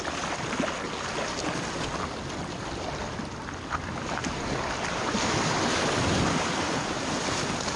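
Sea waves washing and surging against the rocks of a jetty, swelling louder in the second half, with wind buffeting the microphone.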